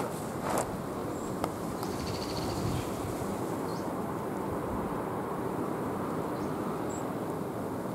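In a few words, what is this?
footsteps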